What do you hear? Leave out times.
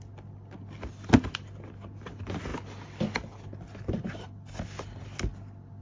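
Cardboard packaging and a plastic tool carry case being handled and opened: scattered light knocks and clicks.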